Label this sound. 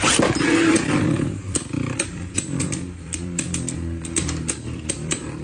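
spinning top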